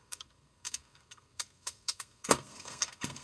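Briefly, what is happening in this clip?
Brayer rolling through thick, tacky black paint, giving a string of sharp sticky clicks and crackles.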